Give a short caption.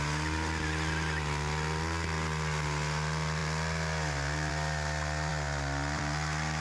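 Suzuki RM-Z450 single-cylinder four-stroke engine with an Akrapovič exhaust, held at high revs with the pitch wavering slightly through a rear-tyre burnout.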